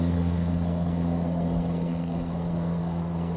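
De Havilland Canada DHC-6-310 Twin Otter twin-turboprop aircraft passing overhead: a steady, low propeller drone made of a few even tones.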